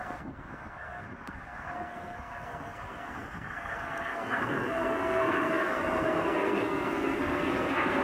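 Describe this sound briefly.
Jet aircraft flying over, the Boeing KC-46 tanker.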